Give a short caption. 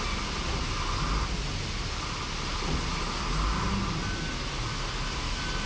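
XCMG ZL50GN wheel loader's diesel engine running under load as it lifts and tips its bucket.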